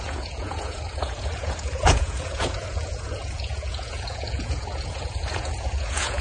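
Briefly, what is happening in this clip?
Water trickling and splashing steadily, over a low rumble.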